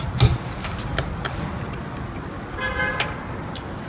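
Sharp clicks and knocks of rubber-sleeved rod antennas being handled and screwed onto the connectors of a finned metal jammer case, the loudest knock about half a second in and a few lighter taps after. A short pitched sound comes near three seconds.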